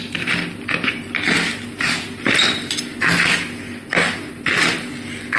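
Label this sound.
spoon on plate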